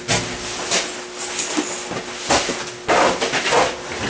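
Husky 61-inch tool chest and rolling cabinet, a heavy steel unit full of tools, being rolled on its casters across a concrete floor, with scattered rattles and knocks and a few loud thumps a little past three seconds in.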